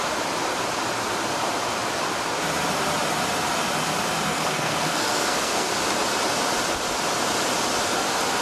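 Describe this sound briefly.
Steady rushing noise of an industrial eel-grilling conveyor line running under its exhaust hoods, with faint steady machine hum tones in it.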